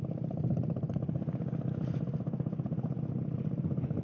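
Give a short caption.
An engine running at a steady, even hum.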